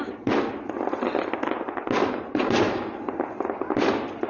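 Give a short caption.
Aerial firework shells bursting.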